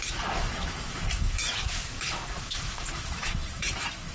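Metal spoon scraping and clinking against a large iron wok as pieces of meat are stirred, about two strokes a second, with the meat sizzling in the hot pan over a wood fire.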